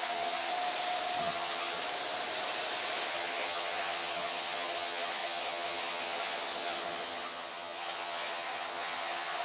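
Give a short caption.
Steady rush of river water pouring through the tailwater below a hydroelectric dam, with a faint steady tone running under it.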